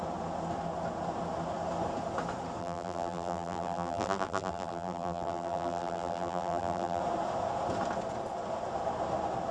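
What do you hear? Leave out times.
AEC 9.6-litre six-cylinder diesel of a London Transport RT double-decker bus running steadily as the bus travels at an even speed, heard from inside the upper deck with wind noise on the microphone.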